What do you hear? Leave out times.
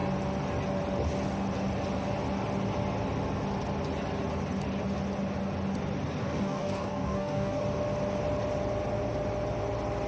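Inside a moving city bus.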